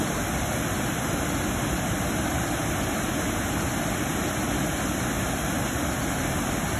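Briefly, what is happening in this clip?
Water pouring over a concrete weir and through a sluice gate into a churning pool: a loud, steady rushing that stays the same throughout.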